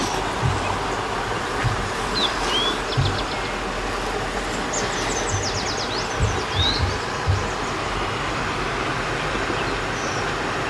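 Large knife slicing through cooked beef tenderloin and knocking dully on a wooden board, about six times over the first eight seconds, over a steady background hiss with birds chirping briefly twice.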